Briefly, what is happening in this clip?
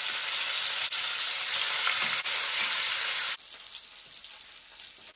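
Bone-in, skin-on chicken thighs searing in hot olive oil: a loud, steady frying sizzle that grows louder in steps as more thighs are laid in the pan.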